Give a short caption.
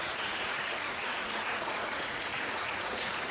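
Audience applauding steadily in a hall.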